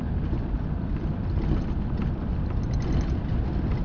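Steady in-cab running noise of a Nissan Navara's 2.5-litre turbo engine cruising at about 100 km/h, with tyre road noise off the wheels. The exhaust drone is gone, tamed by a newly fitted muffler in the 3-inch straight-through system.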